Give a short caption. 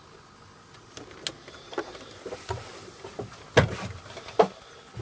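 Light handling knocks and clicks, scattered and irregular.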